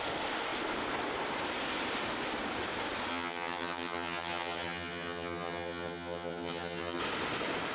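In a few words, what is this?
waves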